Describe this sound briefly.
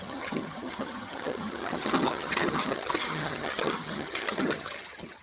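A pony wading through river water, its legs churning up quick, irregular splashes.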